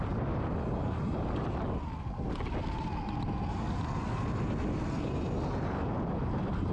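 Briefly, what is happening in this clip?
Wind buffeting the microphone of a Sur-Ron X electric dirt bike at riding speed, with the electric motor's faint whine rising and falling as the throttle changes. Scattered knocks come from the bike jolting over the rough dirt track.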